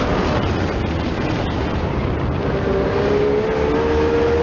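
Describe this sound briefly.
Sportsman stock car racing engine at full race pace, heard onboard.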